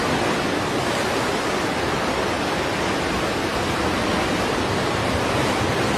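Steady, even rushing noise of sea surf, with no separate waves breaking or splashing out from it.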